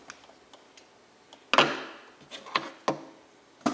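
A few sharp knocks and clicks of hand tools and small engine parts being handled on a workbench, the loudest about two seconds in and a last one near the end.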